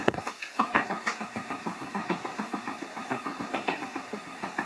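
One sharp knock, then rapid, even knocking at about four to five knocks a second that stops near the end.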